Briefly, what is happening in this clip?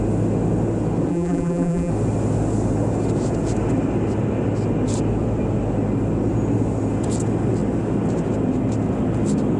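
Helicopter hovering overhead during a heavy lift, its engine and rotor making a steady drone.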